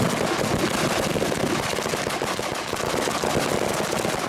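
A long firecracker chain laid out along the ground going off, a dense unbroken rattle of rapid sharp bangs.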